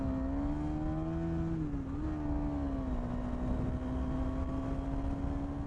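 KTM Duke 250's single-cylinder engine running at a steady cruise under the rider, over road and wind noise; its pitch climbs a little, dips briefly about one and a half seconds in, then holds steady.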